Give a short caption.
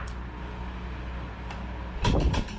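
Metal serving utensils clinking and scraping against ceramic bowls and plates as food is dished out.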